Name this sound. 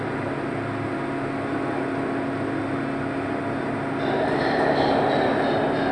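boat engine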